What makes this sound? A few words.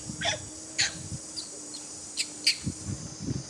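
monkey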